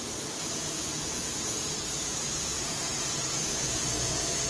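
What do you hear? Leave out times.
EASTINO sinkerless double jersey interlock circular knitting machine running.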